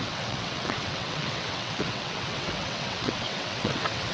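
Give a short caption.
Footsteps on a stony trail, scattered irregular knocks and scrapes, over a steady outdoor hiss of wind and foliage.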